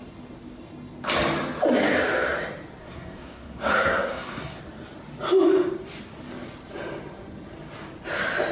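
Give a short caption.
A woman's heavy breathing from the effort of ab exercises.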